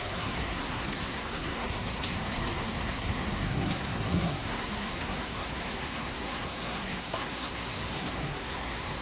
Sound effects > Natural elements and explosions
Rain dripping off of roof with distant thunder.
Rain, Runoff, Thunder